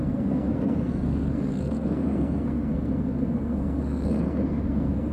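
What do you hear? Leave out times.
Kyoto Tango Railway KTR 700-series diesel railcar, the Tango Kuromatsu, running across a steel railway bridge, heard as a steady low rumble of engine and wheels.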